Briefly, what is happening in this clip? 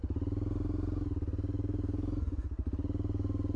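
Honda dirt bike engine running at low trail speed.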